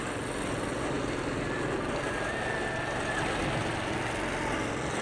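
Rental go-karts' small gasoline engines running at speed, heard from on board a kart with another kart running just ahead; a steady, loud engine drone mixed with hiss.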